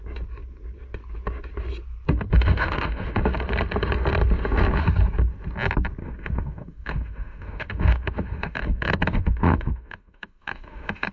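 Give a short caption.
Motorcycle riding in traffic.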